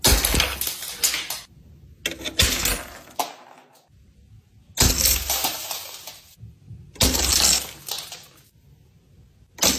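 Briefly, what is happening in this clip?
Chocolate coating cracking and breaking.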